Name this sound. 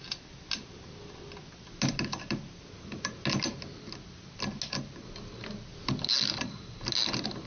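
ratchet wrench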